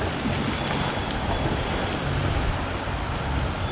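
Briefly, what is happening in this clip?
Wind buffeting the microphone, with a low uneven rumble, over steady outdoor noise of canal water lapping at the bulkhead and a faint steady high tone.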